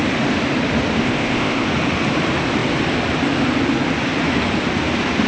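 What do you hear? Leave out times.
Steady rushing of a spring-fed mountain river tumbling over rocky cascades and small waterfalls.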